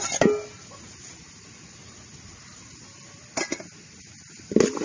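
Small shallots and green chillies frying in hot oil with a steady sizzle. A steel bowl and ladle clatter against the pan at the start, one stroke ringing briefly, and a ladle scrapes the pan again about three and a half and five seconds in.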